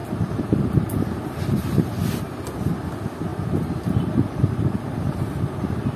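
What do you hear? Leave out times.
Low, uneven rumble of background noise that keeps rising and falling, with no distinct events.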